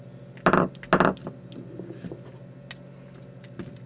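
Two loud knocks in quick succession about a second in, as a 1-inch neodymium sphere magnet and a hot-glued copper wire coil are pulled apart and the coil is set down on a tabletop, followed by a few faint clicks. A steady low hum runs underneath.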